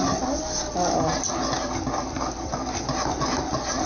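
Wire whisk stirring cake batter in a bowl, with irregular clicking and scraping of the wires against the bowl as flour is worked in.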